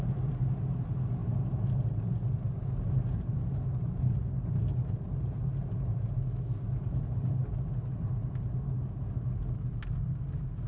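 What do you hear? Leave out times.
A car driving at a steady pace, heard from inside the cabin: a constant low hum of engine and road noise that holds even throughout.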